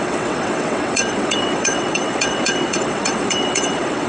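Pestle pounding in a small mortar: about ten sharp clinking strikes, roughly three or four a second, starting about a second in and stopping about a second before the end.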